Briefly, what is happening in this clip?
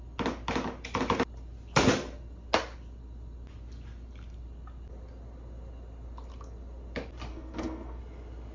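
Kitchen handling sounds: bowls, a saucepan and utensils set down and knocked on a stainless steel counter, about a dozen sharp clacks in scattered clusters, with some liquid pouring, over a steady low hum.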